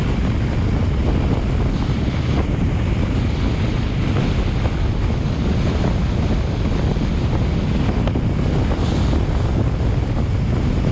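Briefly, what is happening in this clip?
Steady wind noise buffeting the microphone: a constant low rumble with a thinner hiss above, unchanging throughout.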